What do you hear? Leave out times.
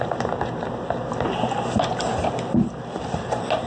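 Plastic spoons stirring slime in plastic tubs, with a few irregular sharp knocks as a spoon strikes the container.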